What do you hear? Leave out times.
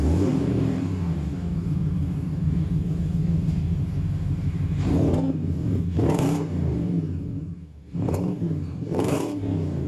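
2018 Nissan Titan's 5.6-litre V8 heard at the tailpipe through its factory true-dual exhaust and a 14-inch Magnaflow muffler. It idles.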